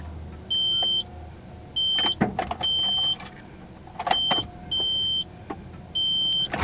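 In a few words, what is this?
car engine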